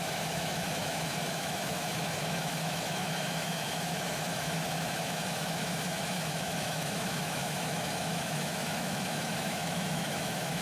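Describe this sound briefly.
Pilatus PC-21 trainers' PT6A turboprop engines idling with their propellers turning: a loud, steady running sound from several aircraft at once.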